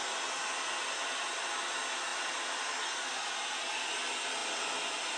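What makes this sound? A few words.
hair dryer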